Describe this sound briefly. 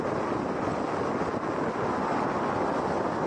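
Steady road noise of a car at highway speed: even tyre roar on concrete pavement mixed with wind rush.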